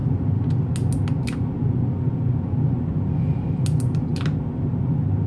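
Sharp small clicks over a steady low hum: a quick run of about five in the first second and a half, then three more around four seconds in.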